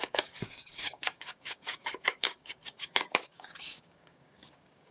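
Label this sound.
ink blending tool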